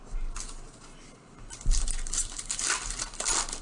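Foil trading card pack crinkling and tearing as it is ripped open by hand, with a sharp rip about two seconds in and more crinkles after it.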